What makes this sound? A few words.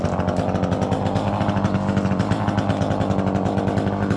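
chainsaw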